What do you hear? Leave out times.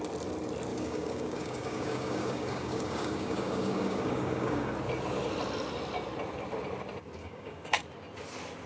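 Motorised sugarcane crusher running steadily, its rollers grinding stalks of cane.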